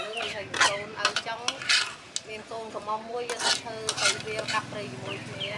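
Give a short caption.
Metal cooking utensils clattering and scraping against cookware while food is stirred, in many sharp irregular knocks. Chickens cluck intermittently between the knocks.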